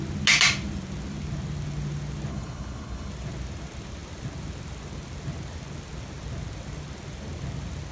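A steady low hum of room noise, with a brief sharp double click a little under half a second in.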